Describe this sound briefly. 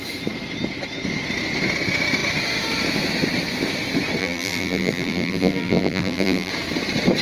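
Bulldozer working.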